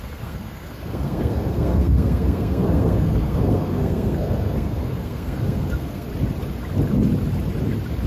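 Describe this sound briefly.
Thunder rolling in long low rumbles over steady rain.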